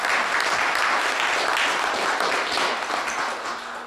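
Audience applauding, a dense patter of many hands clapping that starts loud and dies away near the end.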